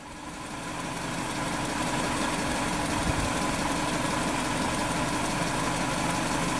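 An engine idling steadily, fading in over the first couple of seconds, with a constant hum under a steady rushing noise.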